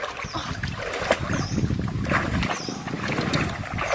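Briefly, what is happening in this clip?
Water splashing and swishing as a person wades through a shallow stream pushing a large metal basin along the surface.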